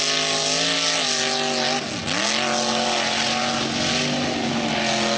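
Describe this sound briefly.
Lifted mud-bog trucks' engines held at high revs while pushing through a mud pit, over the rush of spraying mud and water. The engine pitch stays nearly steady.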